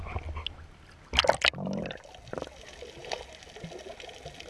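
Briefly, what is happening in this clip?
Sea water around an action camera during snorkeling: muffled sloshing and gurgling with a few sharp knocks.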